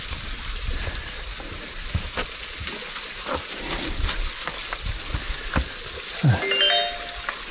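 Footsteps crunching and crackling on dry leaves and stones of a woodland trail, over a faint steady rush from a small waterfall. A brief call sounds about six and a half seconds in.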